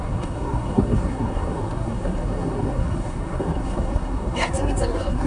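Steady road and tyre rumble inside the cabin of a Cadillac SRX cruising at about 48 mph, with a brief voice about four and a half seconds in.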